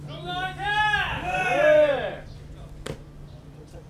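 A man's voice giving several loud shouted calls in quick succession, each sweeping up and down in pitch, for about two seconds: the rhythmic cries that taekkyon players make while they move in a bout. A single sharp smack follows about three seconds in.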